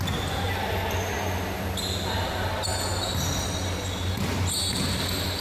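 Basketball being played on an indoor court: sneakers squeak sharply on the floor several times, mostly in the second half, and a ball bounces a few times, over a steady low hum.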